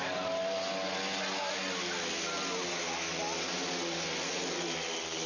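Several grass track racing sidecar outfits' engines running together in a steady, loud mix as the outfits slide through a bend on the loose dirt track.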